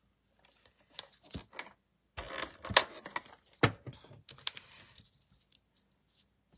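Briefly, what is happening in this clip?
Scattered light clicks and taps from craft tools and paper pieces being handled on a tabletop.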